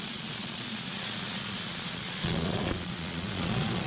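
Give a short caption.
Jet engine running on a test stand with a steady high turbine whine over its exhaust noise.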